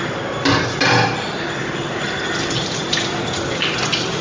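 Wet, sticky no-knead bread dough being folded and shaped by hand on a floured counter: two short wet slaps about a second in, then a few faint sticky clicks as the dough is worked.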